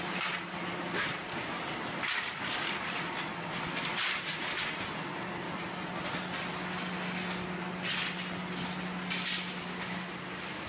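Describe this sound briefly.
Wooden-stick processing machine running: a steady motor hum with frequent sharp clacks and knocks as the wooden sticks rattle through its chain-driven roller feed.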